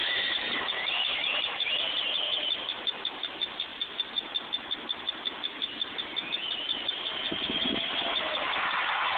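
Traxxas Slash VXL RC truck's brushless electric motor whining, then fading as the truck drives off; it rises again near the end as the truck comes back. Between the two, the loudest thing is an even run of high chirps at about four or five a second.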